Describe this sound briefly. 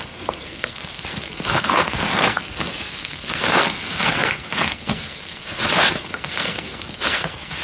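A sponge soaked in floor cleaner being squeezed by hand: irregular wet squelches and crackling foam.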